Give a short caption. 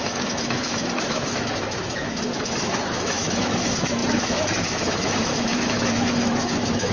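Busy supermarket ambience: a wire shopping cart rattling steadily as it is pushed over a tiled floor, under indistinct chatter of shoppers and a faint steady hum.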